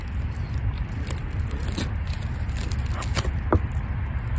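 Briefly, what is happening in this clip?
Hands pulling the guts out of a split stone bass: wet tearing and squelching of the innards.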